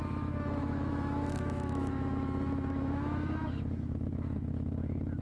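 A motorcycle engine idling steadily close by, under a second drag motorcycle ahead held at high revs for about four seconds. Its pitch climbs, holds and eases slightly before cutting off, the sound of a burnout before a run.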